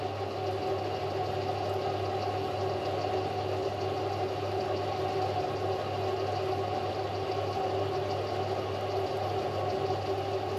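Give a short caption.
Metal lathe running steadily with its chuck spinning at a constant speed: an even motor and gear hum, with a few faint ticks now and then.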